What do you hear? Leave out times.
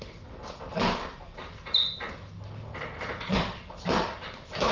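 Boxing gloves striking an Everlast heavy bag in quick combinations of two to five punches, with short pauses between combinations, along with brief high squeaks.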